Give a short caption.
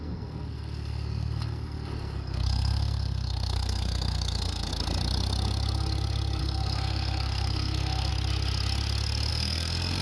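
Farmall Super MTA tractor's four-cylinder engine running under load as it pulls away with a cultipacker.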